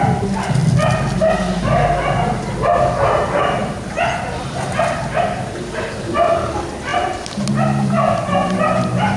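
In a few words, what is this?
dog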